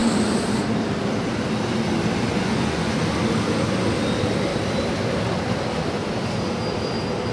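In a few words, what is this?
train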